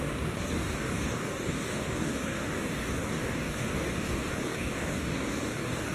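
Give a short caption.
Mountain river rushing over rocks in white-water rapids: a steady, unbroken wash of water noise.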